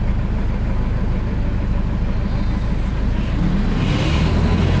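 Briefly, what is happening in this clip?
Bus engine heard from inside the cabin, running with a steady low hum.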